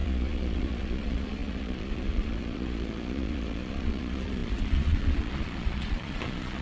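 Photocopier running idle with a steady fan hum, and a few light clicks and taps about four and a half to six and a half seconds in as a puzzle piece is handled on the glass.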